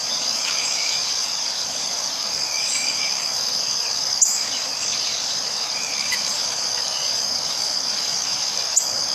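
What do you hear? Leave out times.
A steady chorus of crickets and other insects, a constant high trill.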